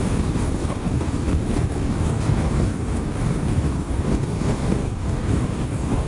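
Heavy, steady wind noise on the camera microphone of a moving motorcycle, with the Harley-Davidson Dyna's V-twin engine running underneath.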